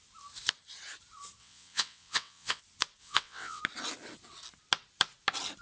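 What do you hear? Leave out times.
Kitchen knife cutting watermelon into cubes on a plastic cutting board.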